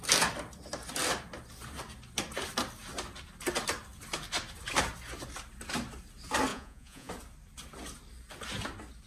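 Footsteps going down a wooden staircase: irregular knocks, about one a second.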